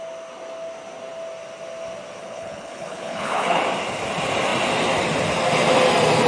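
A Seibu Shinjuku Line train arriving at the station platform. Its rushing noise swells from about halfway in and keeps growing louder, and near the end a whine slides slightly lower in pitch.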